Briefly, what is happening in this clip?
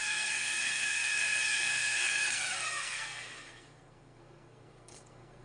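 Milling machine spindle motor running with a steady whine.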